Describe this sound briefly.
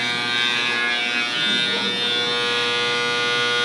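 Corded electric hair clippers running with a steady buzz.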